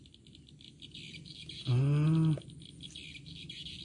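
A steady, fast-pulsing high chirping chorus in the rice paddy. About two seconds in, a single short low hum-like call, louder than the chirping, cuts in and stops.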